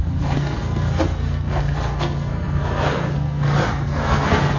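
Tent fabric rustling and flapping as it is pulled from its bag and shaken out, the rustling heaviest in the last two seconds. A steady low hum runs underneath.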